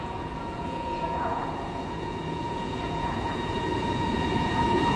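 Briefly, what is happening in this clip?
CRH high-speed electric train pulling into a station alongside the platform.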